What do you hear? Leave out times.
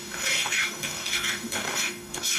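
Metal fork scraping and clicking against a nonstick skillet in short irregular strokes as chopped bell peppers and onions are stirred, over a faint sizzle of the vegetables frying in butter.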